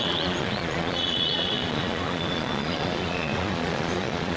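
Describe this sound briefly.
Outdoor ambience.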